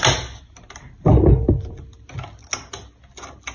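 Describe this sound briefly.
Irregular small plastic clicks, taps and rattles of laptop case parts and cables being handled and fitted during reassembly.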